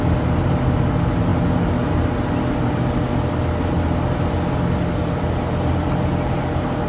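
Pool pump running steadily while the sand filter is backwashed: a constant motor hum with a faint steady whine.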